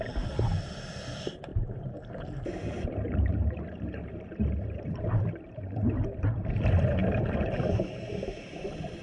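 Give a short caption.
Underwater recording of a scuba diver breathing through a regulator.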